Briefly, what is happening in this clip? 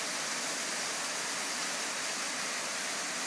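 Waterfall pouring down a narrow rock cleft into a rocky pool: a steady rushing hiss.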